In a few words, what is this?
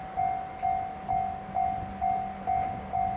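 level crossing bell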